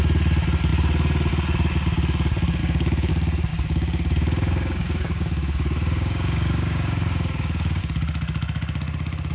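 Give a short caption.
Classic pushrod motorcycle engine running with a loud, low exhaust beat.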